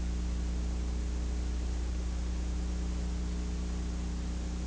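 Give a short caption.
Steady hiss with a low mains hum underneath, the background noise of an old VHS tape transfer; no other sound stands out.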